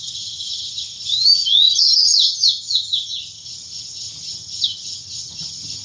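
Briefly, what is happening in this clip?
Wild double-collared seedeater (coleiro) singing.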